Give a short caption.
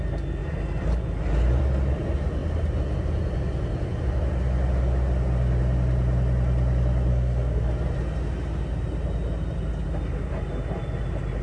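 Caterpillar diesel engine of a Peterbilt 389 heard inside the cab, its note falling and rising several times as the driver downshifts through the 18-speed manual transmission.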